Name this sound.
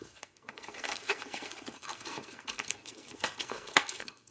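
plastic bag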